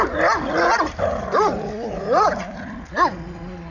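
Two dogs, a Belgian Malinois and a Presa Canario, vocalising during a tug-of-war over a rope toy: a string of short rising-and-falling bark-yelps over a lower held growl, several in quick succession at first, then about one a second.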